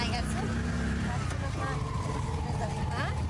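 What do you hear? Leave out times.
Steady engine and road rumble of a moving vehicle heard from inside its canopy-covered back.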